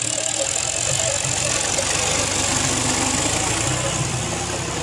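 Ghazi tractor's diesel engine running steadily under load close by while it drags a tine cultivator through cloddy soil. It comes in abruptly just after the start, loud, with a low engine rumble under a dense hiss.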